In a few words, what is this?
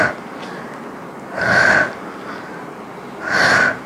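breathing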